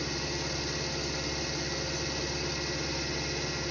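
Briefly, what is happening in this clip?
Homemade plastic-moulding machine with a gas-fired heating head running: a steady mechanical drone with hiss.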